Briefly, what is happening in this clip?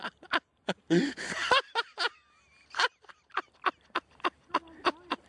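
Ducks quacking.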